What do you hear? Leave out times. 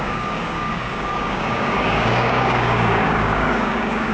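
Car engine running with road noise, heard from inside the cabin as the car drives slowly.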